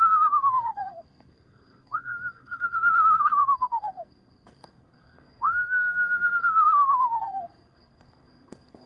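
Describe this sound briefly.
A person whistling imitations of eastern screech owl calls.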